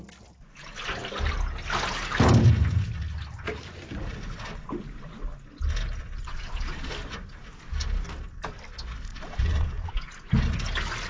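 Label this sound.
canoe paddle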